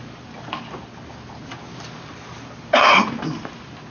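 A person coughs once, sharply and loudly, about three seconds in, over the faint background of a quiet room.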